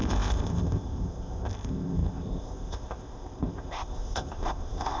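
Car driving on a snowy road, heard from inside the cabin: steady low engine and road rumble, loudest in the first second, with a few sharp knocks later on.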